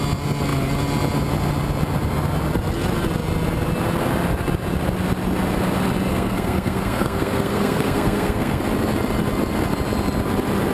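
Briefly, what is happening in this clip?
Racing kart's two-stroke engine at full race pace, heard on board, its pitch climbing slowly along the straights and dropping back as it lifts for the corners, several times over.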